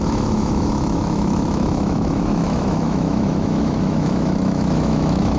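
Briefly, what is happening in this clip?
Racing kart engine running hard, heard onboard the kart, its pitch dipping and rising as the kart slows and accelerates through the corners.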